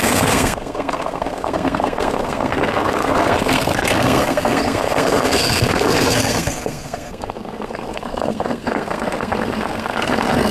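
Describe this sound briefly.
Mountain bike tyres crunching and crackling over loose, rocky dirt trail as riders roll past one after another, the sound swelling and fading several times as each goes by.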